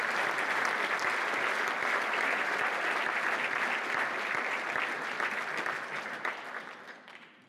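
Group of people applauding, a dense patter of many hands clapping that fades out over the last couple of seconds.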